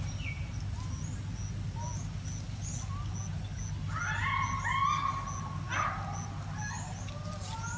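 Steady low hum under a run of short high chirps, repeated about twice a second. A cluster of brief, high squealing animal calls comes about halfway through and is the loudest part.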